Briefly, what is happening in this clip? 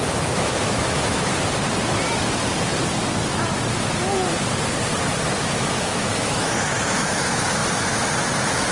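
Yellowstone River whitewater rushing over rapids and falls: a steady, even wash of water noise that holds at one level throughout.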